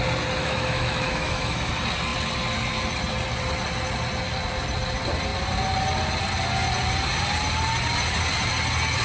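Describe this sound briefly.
Feeler FTL-618 tool room lathe running with a steady hum.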